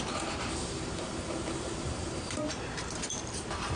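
Light clicks, taps and rustling from small foam pieces being slid along a wooden guide and set down on a plywood jig while being cut on a hot wire foam cutter, with one sharper click a little under two and a half seconds in.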